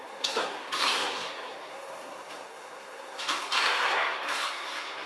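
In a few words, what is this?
sheet metal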